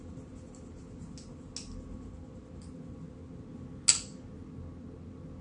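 Makeup being handled: a few faint ticks, then one sharp click about three and a half seconds in, over a low steady room hum.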